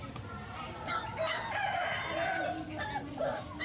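Chickens calling: a rooster crows with one long call starting about half a second in, followed by a run of short repeated clucking calls.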